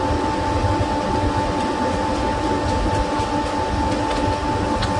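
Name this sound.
electric drill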